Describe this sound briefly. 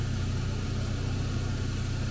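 A steady low drone from a running engine or motor.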